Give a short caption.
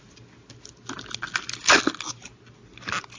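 Fingers pressing and squishing slime, crackling and popping as trapped air bursts.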